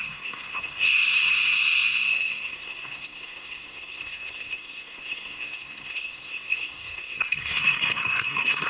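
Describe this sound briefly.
A scuba diver breathing through a regulator, heard underwater: a hiss on each inhale and a rush of exhaust bubbles on each exhale, about three breaths in all, over a steady faint high hum.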